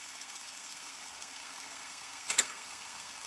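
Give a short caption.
Diced squash frying in oil in a stainless pan, a steady soft sizzle.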